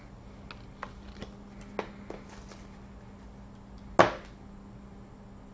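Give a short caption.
Light ticks and taps of a paper card and a rigid plastic toploader being handled as the card is slid into the holder.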